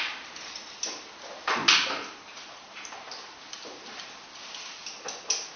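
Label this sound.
abacus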